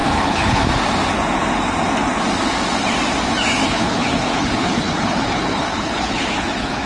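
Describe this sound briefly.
Class 150 Sprinter diesel multiple unit moving away along curved track. The underfloor diesel engine and the wheels on the rails run steadily and slowly fade.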